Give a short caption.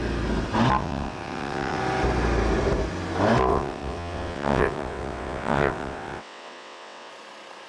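Seat Leon Cupra's 2.0-litre turbocharged four-cylinder engine revved hard at standstill: about a dozen throttle blips in quick succession, each rising and dropping back, with a sharp crack at many of the peaks.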